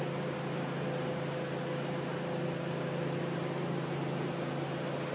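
Steady mechanical hum with a faint high tone over an even hiss.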